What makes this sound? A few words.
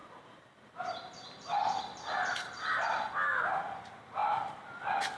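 animal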